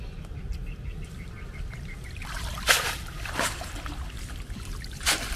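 A wet fishing net being dragged up out of a pond, with several brief splashes of water as it comes out. A short falling call sounds right at the start.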